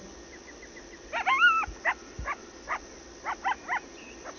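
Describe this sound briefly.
Coyotes howling and yipping.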